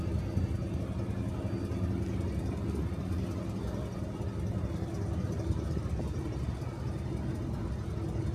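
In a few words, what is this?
car engine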